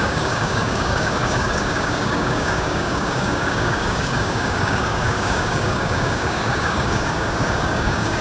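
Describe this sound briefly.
Motorboat engines running steadily.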